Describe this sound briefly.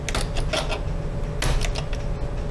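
Plastic snap clips on an Acer Aspire E15 laptop's bottom case clicking loose as a thin pry tool is worked around the seam.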